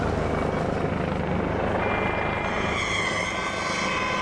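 Helicopter rotor running overhead, a steady low throbbing rumble. Several steady high tones join about three seconds in.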